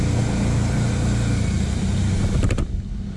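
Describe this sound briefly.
TGB Blade 1000 quad's engine running steadily as it rides slowly, heard from a mount on the handlebars.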